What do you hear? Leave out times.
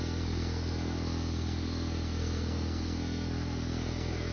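Honda Accord's four-cylinder engine idling steadily on its first run after being reassembled.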